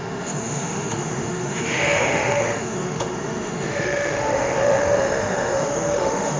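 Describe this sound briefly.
A parting tool squealing as it cuts through a spinning Iroko spindle on a wood lathe, parting off the turned piece.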